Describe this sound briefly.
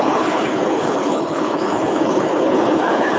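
Steel roller coaster train running along its track: a steady rumble of wheels on the rails.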